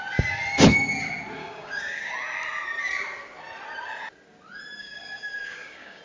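A loud thump about half a second in, then a crowd of people crying out and wailing with wavering voices. After a cut about four seconds in, it turns quieter, with long, steady held notes.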